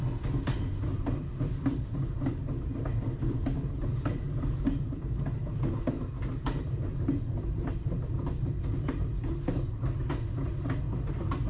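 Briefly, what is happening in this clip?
Alaska Railroad passenger train running along the track: a steady low rumble of the cars with many irregular sharp clicks of the wheels over the rails.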